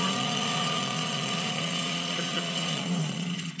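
Electric air compressor running with a steady hum. About three seconds in its pitch falls as it winds down, and it stops just before the end.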